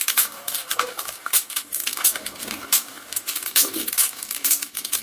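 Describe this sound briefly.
Plastic clips of a SNOO bassinet's mesh netting clicking into the platform edge as they are pushed in by hand, with rustling of the mesh.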